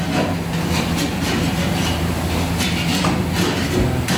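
Loud, steady drone of a commercial grill kitchen's ventilation and grill machinery, with scattered clinks and clatter of metal trays and utensils. The kitchen is noisy enough that the owner calls the sound inside too much.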